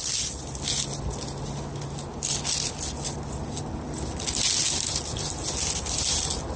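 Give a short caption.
Ice-coated pine needles and branches clinking and crackling as a frozen pine limb is shaken: a scattered run of faint sharp clicks, with a low steady rumble underneath.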